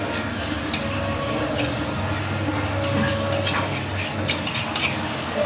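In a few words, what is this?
kitchen cutting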